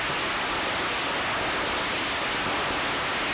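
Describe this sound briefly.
A long hanging string of firecrackers bursting in an unbroken, rapid crackle of bangs, loud enough to run the recording near full scale.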